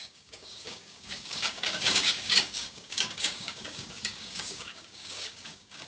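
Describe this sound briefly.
Young puppies play-fighting on straw.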